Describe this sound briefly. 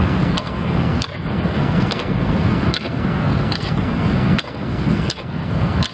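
Metal spatula striking and scraping a wok during stir-frying.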